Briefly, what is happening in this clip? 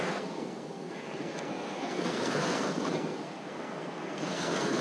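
Small shore-break waves breaking and washing up the sand.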